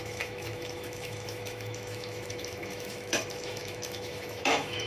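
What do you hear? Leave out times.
Metal spatula stirring a thick simmering egg curry gravy in a pan, with soft scraping and several sharp clicks of the spatula against the pan, over a gentle sizzle of the gravy. A faint steady hum runs underneath.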